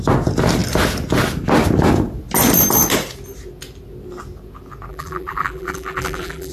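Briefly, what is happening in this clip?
Hands pressing and patting pastry dough into a metal tart pan.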